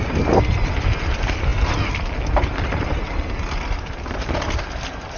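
Electric mountain bike ridden fast down a dirt forest trail: a steady low rumble from the tyres on the dirt and air rushing past the microphone, with the bike rattling and knocking over bumps. It grows quieter near the end as the bike slows.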